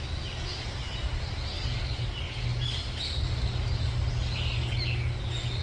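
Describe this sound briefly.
Small birds chirping in woodland over a low steady rumble.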